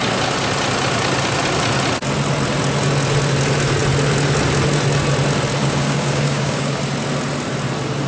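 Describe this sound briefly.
Ford 5.4-litre three-valve Triton V8 idling, heard up close from the engine bay and from under the truck, its tone and loudness shifting as the microphone moves around it.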